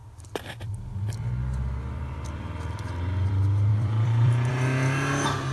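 A motor vehicle engine going by, growing louder with a rising pitch and easing off near the end. A few light clicks come about half a second in.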